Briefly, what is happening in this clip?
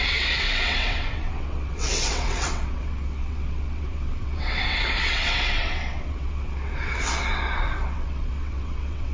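A woman breathing hard in time with lunge repetitions.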